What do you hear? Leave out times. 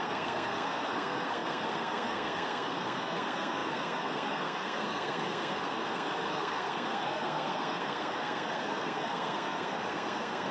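Rocky mountain creek rushing over boulders and small rapids: a steady, even rush of water.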